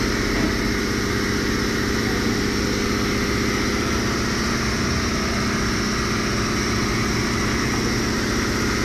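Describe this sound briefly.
High-pressure washer spray hissing over a steady mechanical drone from running machinery.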